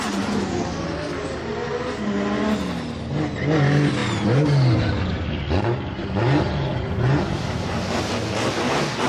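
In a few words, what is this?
car engine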